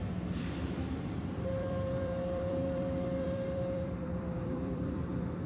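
Automatic tunnel car wash machinery running, heard from inside a car: a steady hum and rumble of the wash equipment, with a burst of water-spray hiss about half a second in and a steady whine from about one and a half seconds in to past the middle.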